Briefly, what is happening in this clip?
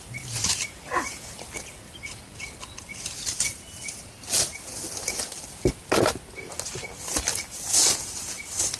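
Scattered rustling, scraping and knocks from hands picking prickly pear cactus pads among dry leaves, brush and rock.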